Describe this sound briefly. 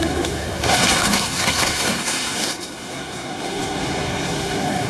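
Forestry harvester at work.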